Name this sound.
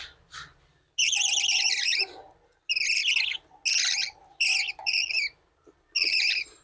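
budgerigar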